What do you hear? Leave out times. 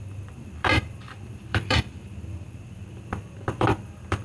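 Table knife clicking against a ceramic plate as it cuts down through a soft sponge cake: about eight short, sharp clicks.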